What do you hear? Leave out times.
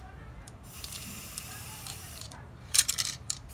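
Aerosol spray can spraying a coat onto a small metal keychain, in separate bursts of hiss.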